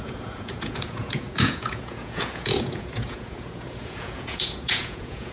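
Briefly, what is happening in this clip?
Small clicks and knocks from tools being handled on a workbench.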